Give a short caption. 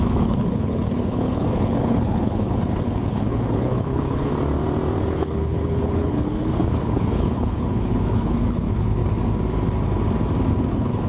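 Motorcycle engines running in a group ride at road speed, heard from one of the bikes. The engine note rises and falls with the throttle over steady road and wind noise.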